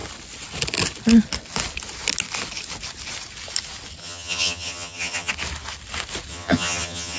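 Dry grass and leaf litter crackling and rustling, with scattered clicks and scrapes as a knife is worked into dry soil around a mushroom; the sharpest click comes about two seconds in.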